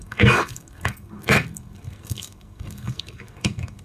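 Corned beef and flour fritter batter being stirred by hand: several separate, uneven stirring strokes, the two loudest about half a second and one and a half seconds in.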